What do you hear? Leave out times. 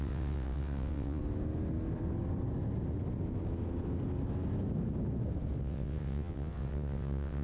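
BMW R 1250 GS's boxer-twin engine under heavy wind noise on the microphone while riding.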